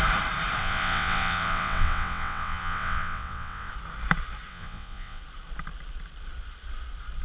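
Skis sliding over snow, a steady hiss, with wind rumbling on the camera microphone. The hiss eases after about three and a half seconds, and a single sharp click comes about four seconds in.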